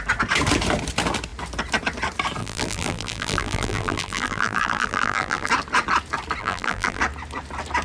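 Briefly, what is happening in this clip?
A flock of Indian Runner ducks quacking almost without pause, with chickens calling among them.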